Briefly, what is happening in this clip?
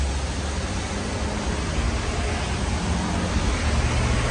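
Casablanca Spirit Of Saturn ceiling fan running with four blades.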